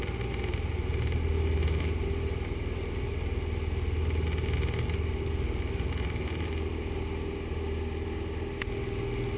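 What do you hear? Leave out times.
Cockpit noise of a 1974 Cessna 172 in flight: its four-cylinder Lycoming O-320 engine and propeller droning steadily, heard from inside the cabin.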